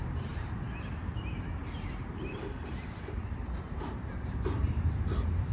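A man's hard, effortful breathing, with short sharp exhales at irregular intervals, as he works through straight bar dips, over a steady low rumble.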